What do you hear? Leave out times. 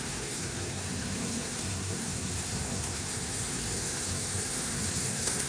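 N-gauge model trains, including a TOMIX E231-series set, running past on the track.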